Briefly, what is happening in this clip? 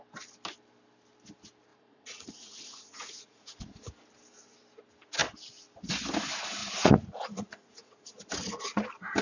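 Cardboard box being handled and moved on a table: scattered knocks and clicks, with several longer scraping, rustling bursts.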